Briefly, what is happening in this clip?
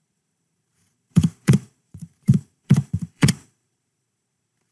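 Computer keyboard typing: three short runs of about eight sharp keystrokes each.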